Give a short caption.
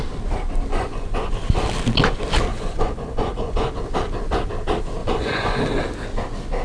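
Bernese mountain dog panting, a steady run of quick breaths.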